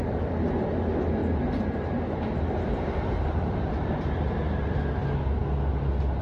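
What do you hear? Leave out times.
1965 ASEA M28 tram running, heard from inside the passenger saloon: a steady rumble of wheels on rail with a low hum underneath.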